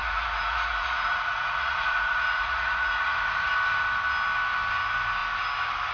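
HO-scale model train of four diesel locomotives pulling tank cars, running steadily along the track, with a steady high whine over a constant running noise.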